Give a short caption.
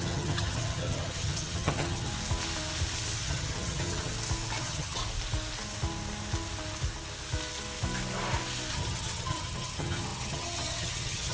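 Pork chops sizzling on a hot Blackstone flat-top steel griddle, a steady frying hiss. A few sharp clicks of tongs against the steel come as the chops are turned.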